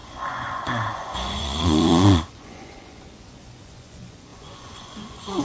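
A man snoring in his sleep, two long snores about four seconds apart, each growing louder toward its end.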